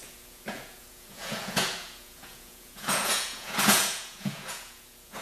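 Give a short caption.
Hand tools and metal parts handled: a string of irregular clanks, knocks and short scrapes.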